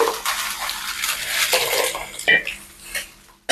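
Dry-roasted red chillies rustling as they are scraped and tipped out of a metal kadhai into a steel basin, with a few clinks of the metal spatula against the pan. The loudest clink comes about two seconds in.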